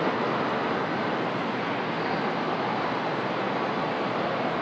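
Steel roller coaster car running along its track, heard as a steady noise blended with the general background din of a large indoor amusement park under a dome.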